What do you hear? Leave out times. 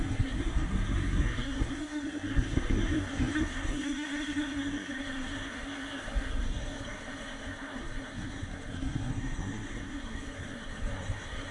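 An RC tricopter's electric motors and propellers buzz with a steady, gently wavering whine as it flies.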